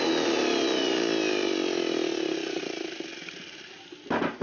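Small electric hand blower's motor and impeller coasting down after a short run, the whine falling steadily in pitch and fading. Just after four seconds comes a short burst of rubbing or knocking as it slows, a noise that should not be there.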